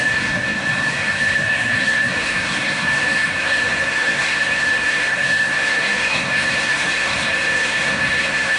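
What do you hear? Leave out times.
Jet engines idling, a steady whine with one strong high-pitched tone held over a rushing noise, unchanging throughout.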